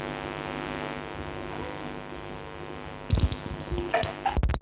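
Steady electrical mains hum on the microphone recording, with a few loud sharp knocks about three and a half seconds in and a cluster of them near five seconds.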